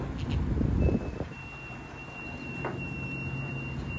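Boat engines running steadily under way at sea, a low even drone with a thin steady high whine that comes in about a second in. A burst of wind and rushing water noise fills the first second.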